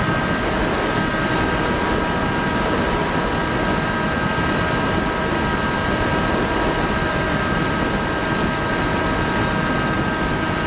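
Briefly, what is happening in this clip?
An RC model aircraft in flight, heard through its onboard camera: the motor and propeller whine at a steady pitch, held at an even throttle, over the rush of wind across the airframe.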